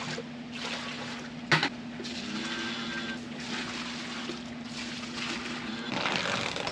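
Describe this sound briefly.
Feed pellets poured from a bag into plastic buckets, a rattling pour with scattered clatters.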